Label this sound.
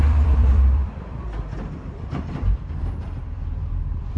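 garbage truck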